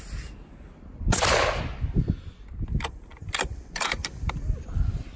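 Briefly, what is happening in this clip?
Suppressed .260 Remington rifle with a 24-inch barrel firing through a Thunder Beast Ultra 7 6.5 mm suppressor.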